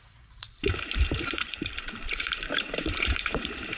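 Savage Gear Super Cast Egi squid jig jerked underwater, its internal weight knocking inside the body: a string of sharp knocks, irregular and roughly two a second, starting about a second in over a rushing underwater water noise. The knocking is the lure's 'knock knock system', a pulse meant to draw squid.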